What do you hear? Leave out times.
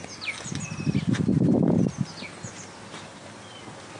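Small birds chirping intermittently outdoors.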